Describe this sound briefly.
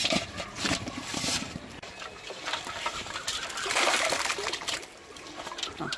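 Small fish and a net being shaken out into an aluminium basin: a run of sharp taps and knocks.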